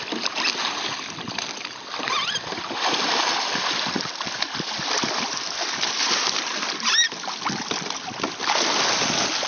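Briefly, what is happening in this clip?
Water splashing and rushing around a sea kayak as the paddler capsizes and rolls, heard close up from a camera on the kayak's deck.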